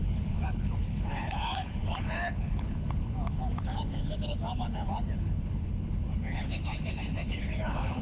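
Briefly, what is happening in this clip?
Footballers shouting short calls to one another in bursts across the pitch, over a steady low rumble, with a few sharp knocks of the ball being kicked.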